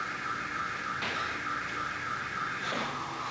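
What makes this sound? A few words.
footsteps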